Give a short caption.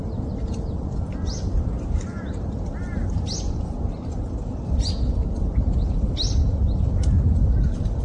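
Wild birds calling.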